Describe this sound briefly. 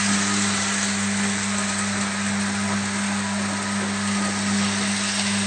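Electric model train running on sectional track: a steady electric hum from its motor over a continuous hiss of wheels rolling on the rails.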